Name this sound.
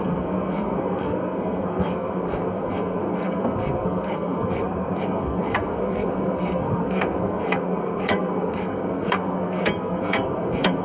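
ratchet wrench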